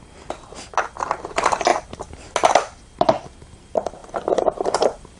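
Go stones clacking and rattling in irregular clusters of short clicks, as they are picked up and set down on a board while a sequence of moves is laid out.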